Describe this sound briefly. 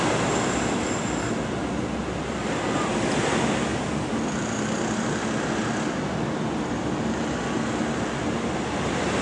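Ocean waves and surf.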